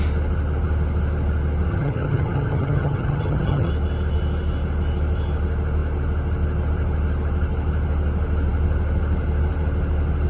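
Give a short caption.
Gunshots.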